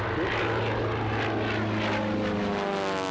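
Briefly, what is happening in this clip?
Gee Bee R-2 racing plane replica's Pratt & Whitney Wasp radial engine and propeller running loud and steady in aerobatic flight.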